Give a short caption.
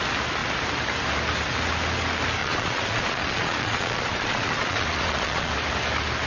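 Steady rain falling, an even hiss.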